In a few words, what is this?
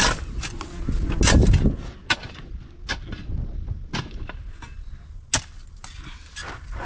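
shovel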